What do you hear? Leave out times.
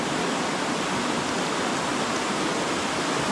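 Steady, even rush of water, with no separate splashes or drops standing out.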